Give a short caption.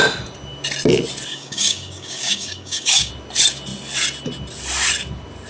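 A thick wooden board being slid, rubbed and turned by hand on an MDF machine table: scraping rubs of wood on wood, broken by several knocks as it is shifted and set down.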